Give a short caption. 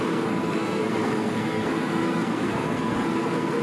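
Tractor engine driving a Celmak stationary silage chopper, running steadily with the hum of the spinning cutter.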